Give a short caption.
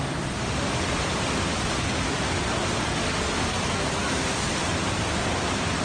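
Steady rushing of water pumped as a thin sheet up an artificial standing-wave surf ride.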